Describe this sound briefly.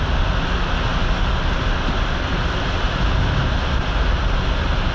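Steady rushing noise of water falling at the base of a natural-draft cooling tower, under a low rumble of wind on the microphone.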